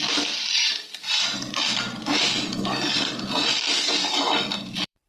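Metal spoon stirring and scraping grated coconut, shallots and dried red chillies around a metal pan in repeated strokes, the tempering frying in oil as it is browned. The sound cuts off suddenly near the end.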